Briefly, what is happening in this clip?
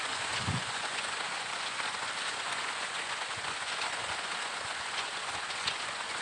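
Monsoon rain falling steadily on leaves and grass, an even hiss.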